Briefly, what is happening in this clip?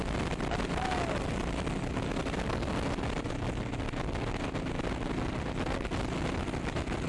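Harley-Davidson Sportster Iron 883's air-cooled V-twin engine running steadily at cruising speed, with wind rushing over the microphone.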